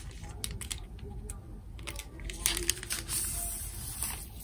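Clear plastic sleeve crinkling faintly as its flap is peeled open and a sticker sheet is slid out, with scattered light crackles and ticks.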